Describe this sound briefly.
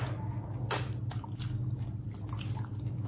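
Close-up eating: wet chewing and lip-smacking, with irregular squishing as a hand mixes rice and curry on a steel plate.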